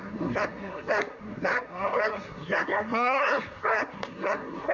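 Dog barking in a steady run of about two barks a second, with two longer, whining barks past the middle.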